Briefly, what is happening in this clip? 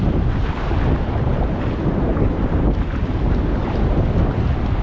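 Ocean surf breaking and washing up the sand at the water's edge, a steady rush, with wind buffeting the microphone.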